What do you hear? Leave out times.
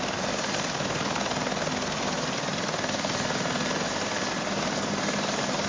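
Police helicopter on its pad with turbine engines and main rotor running at close range: a loud, steady rushing noise.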